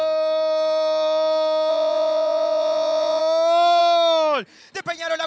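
A Spanish-language radio football commentator's drawn-out goal cry, one long held "gooool" on a steady pitch. It swells slightly, then drops away with a sharp fall in pitch near the end, and rapid speech starts right after.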